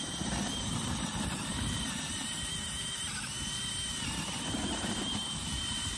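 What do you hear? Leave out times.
Cordless drill spinning an ice auger, boring a fishing hole through lake ice: a steady motor whine over the grinding of the auger.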